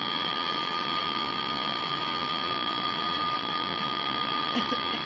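Brazing torch flame burning steadily against a copper refrigerant pipe joint: a constant rushing hiss with a steady whistling tone running through it. A short click about four and a half seconds in.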